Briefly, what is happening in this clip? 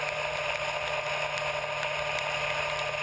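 Honda CBR1000RR Fireblade's inline-four engine running at a steady road cruise, with wind and tyre noise.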